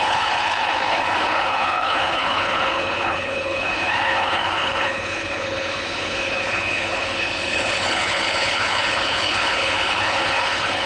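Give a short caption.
Wood lathe running steadily while a 3/8-inch spindle gouge cuts a spinning maple spindle.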